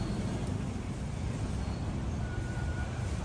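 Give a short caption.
Steady low rumble of passing street traffic: motorbikes and cars running along the road.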